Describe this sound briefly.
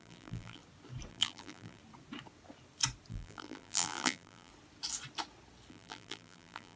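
A person biting and chewing sauce-soaked corn on the cob, with close mouth sounds: irregular short smacks and clicks.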